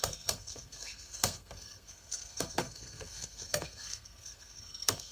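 Sphero robot balls rolling and knocking against a wooden frame: about nine sharp, irregular knocks, sometimes two close together, over a steady high hiss.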